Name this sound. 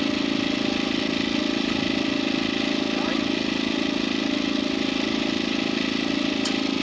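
engine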